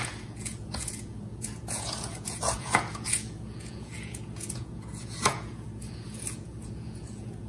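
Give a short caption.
Chef's knife slicing a green bell pepper on a plastic cutting mat: soft scattered cuts, with a few short clicks of the blade meeting the mat.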